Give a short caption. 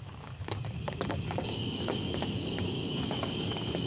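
Raindrops pattering and dripping as dense sharp ticks.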